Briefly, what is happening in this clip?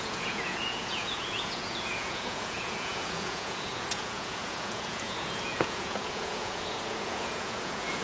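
Honeybees buzzing steadily over an open hive.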